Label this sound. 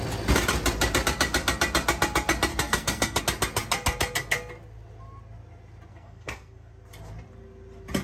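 hydraulic breaker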